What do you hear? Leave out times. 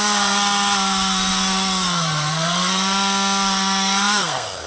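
Ryobi two-stroke gas chainsaw running at full throttle through a log, its pitch dipping several times as the chain bites and the engine labours under load.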